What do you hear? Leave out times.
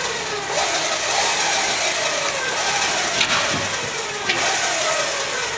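Jeep Wrangler JK Unlimited engine revving in several bursts under load as it crawls up a rock ledge, the pitch falling after each burst.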